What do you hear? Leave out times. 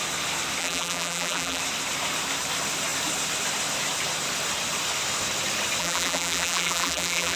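Two-tier hand-carved stone fountain running: a water jet from the top spout splashes down over the scalloped basins into the pond, a steady even splashing.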